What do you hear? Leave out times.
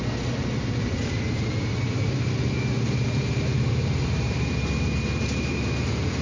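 Mercedes-Benz OM 924 LA four-cylinder inline diesel engine of an OF-1722M city bus running under load.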